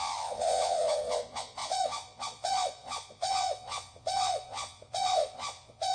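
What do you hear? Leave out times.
Birds chirping faintly and sparsely over a steady hiss.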